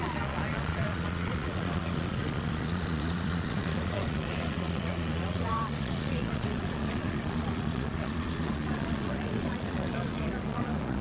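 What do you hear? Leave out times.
Douglas DC-3's twin radial piston engines running at low taxi power, a steady low drone, with indistinct crowd voices over it.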